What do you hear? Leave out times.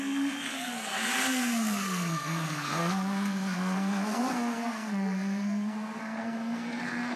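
Rally car engine driven hard through a bend.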